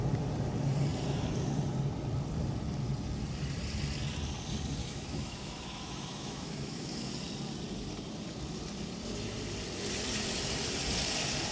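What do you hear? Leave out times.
Car driving on a wet road, heard from inside.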